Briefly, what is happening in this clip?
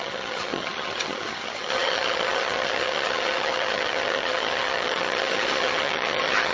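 Outdoor vehicle noise.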